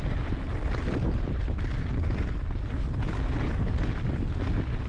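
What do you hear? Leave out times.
Wind buffeting the microphone of a mountain bike riding down a dirt trail, a steady low rumble, with scattered knocks and rattles from the bike over bumps.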